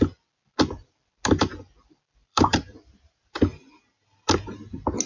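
Computer mouse clicking: about eight short, sharp clicks, some in quick pairs, as blocks are picked up and dropped.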